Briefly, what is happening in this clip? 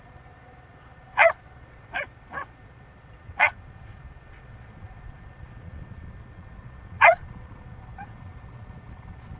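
Alaskan Malamute barking in short, single barks.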